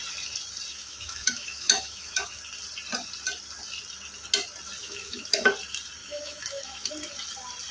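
Mutton pieces frying in oil in a coated frying pan on a low flame, with a steady sizzle. Metal tongs click irregularly against the pan as the pieces are turned over.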